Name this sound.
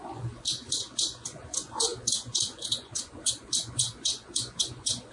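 knife scraping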